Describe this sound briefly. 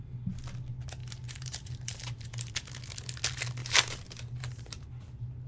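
Wrapper of a football card pack being torn open and crinkled by hand.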